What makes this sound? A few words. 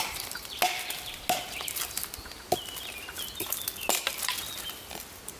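axe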